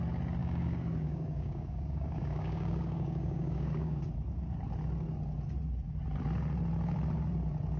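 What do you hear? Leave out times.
Rock-crawler buggy engine running under load, its revs rising and falling as it crawls over boulders.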